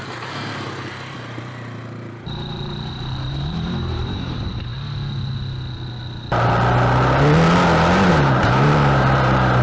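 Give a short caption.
Yamaha Warrior 350 quad's single-cylinder four-stroke engine revving up and down repeatedly under throttle, in a run of cut-together takes.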